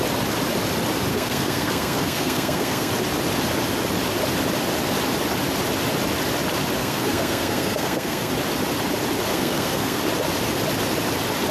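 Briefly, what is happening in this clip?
Stream pouring down a small waterfall over rock: a steady, loud rush of water.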